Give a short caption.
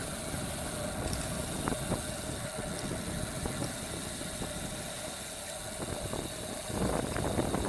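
Wind rushing over a bicycle-mounted camera's microphone, with road-bike tyre and drivetrain noise.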